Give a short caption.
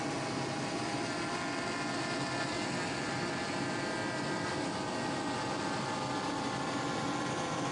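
Steady whine of a jet turbine engine running, a dense set of whining tones over a rushing noise.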